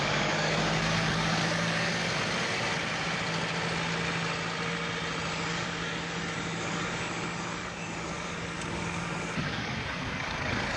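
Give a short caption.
Massey Ferguson 5711 tractor's four-cylinder diesel running steadily as the tractor drives across the field with its front loader.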